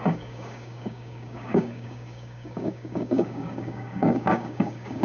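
Knocks, taps and clicks of a metal mooncake tin being handled on a wooden tray. There are a few single knocks at first, then a quick run of taps and clatter in the second half.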